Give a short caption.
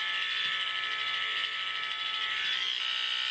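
Electric hair clippers running with a steady buzz, cutting off a head of long hair.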